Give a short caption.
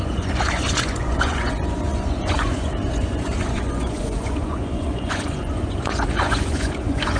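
Shallow muddy floodwater trickling and splashing lightly in short, scattered bursts as hands grope through the mud and weeds, over a steady outdoor hiss.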